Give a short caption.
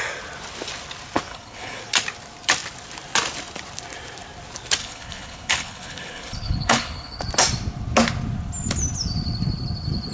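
A large bushcraft knife chopping into a branch: about a dozen sharp, irregularly spaced chops.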